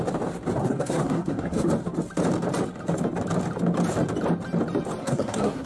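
Soft copper refrigeration tubing rattling and clinking as the coils are handled and shifted against each other and the table: irregular light clicks and knocks over a faint low hum.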